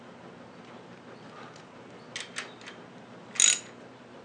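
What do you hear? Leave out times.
Socket ratchet clicking in short strokes as it turns the water-outlet bolts on a Ford Model T cylinder head.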